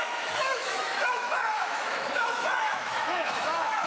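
A basketball bouncing on a hardwood gym floor during a game, under overlapping shouting voices from the sideline and spectators.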